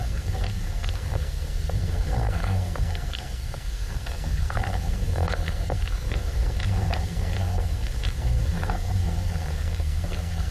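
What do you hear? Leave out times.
Underwater sound of a towed camera: a steady low rumble of water moving past it.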